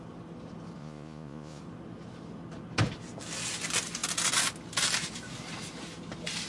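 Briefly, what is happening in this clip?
Steady low hum of the truck cab.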